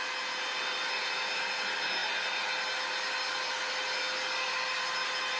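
Handheld electric air duster running steadily, blowing dust out of an electric unicycle's open shell: a constant rush of air with a steady motor hum and high whine.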